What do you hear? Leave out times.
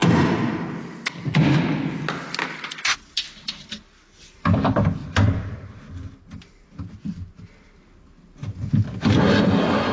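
A mallet knocking a pine rail into a wooden workbench frame.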